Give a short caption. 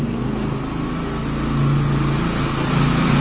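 A motor vehicle passing by.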